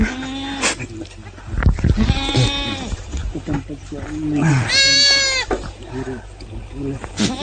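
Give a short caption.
Goats bleating: about five separate drawn-out bleats spaced through the clip.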